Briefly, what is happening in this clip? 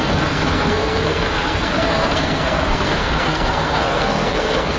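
Steady rain pattering on a cockpit canopy, with a low rumble underneath and faint wavering swamp-creature tones drifting in and out.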